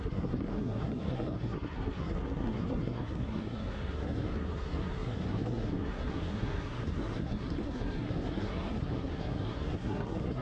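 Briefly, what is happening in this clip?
Heavy wind buffeting a camera microphone moving at downhill-skateboarding speed, over a steady low rumble of skateboard wheels rolling on asphalt.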